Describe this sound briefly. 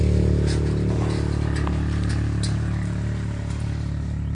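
An engine running steadily at an even idle.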